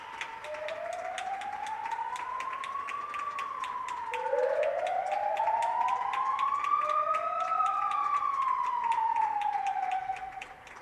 Plaza del Azulejo, Humanes de Madrid, Madrid, España - Cumpleaños Feliz en época de confinamiento Covid
Estábamos en confinamiento total por el covid-19 y el día 29 de Marzo debió ser el cumpleaños de alguien en Humanes, y desde mi balcón grabé una música de Cumpleaños Feliz que sonaba a lo lejos. Mas tarde se escuchan aplausos y la sirena de coches de policías con megáfonos felicitando a alguien por su cumpleaños. Lo cierto es que son paisajes que jamás pensamos que sucederían pero me alegra ver esa manera tan bonita de animarnos. ¡Cumpleaños Feliz!
Grabadora Zoom h1n.